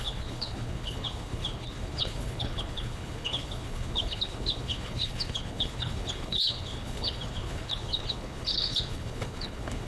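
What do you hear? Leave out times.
Baby chicks peeping: many short, high cheeps in quick succession, over a steady low hum.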